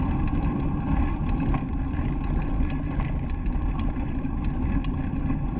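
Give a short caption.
Steady rumble of wind on the microphone and bicycle tyres rolling over a gravel path.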